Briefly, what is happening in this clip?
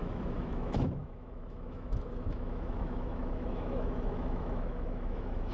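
Heavy diesel semi truck idling steadily.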